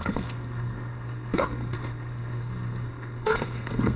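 Groceries being handled in a cardboard box: a few short knocks and clicks of a tin can and other items, the loudest about three and a half seconds in, over a steady low hum.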